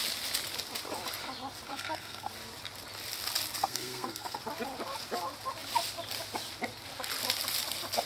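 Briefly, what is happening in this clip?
A flock of chickens, hens and roosters together, clucking in short, scattered calls that overlap from several birds.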